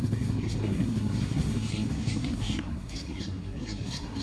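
An engine running with a low rapid throb that drops away about three seconds in. Birds then call in a run of short, high, descending chirps.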